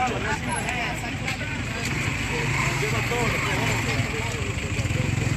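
A vehicle engine idling steadily under indistinct voices of people talking.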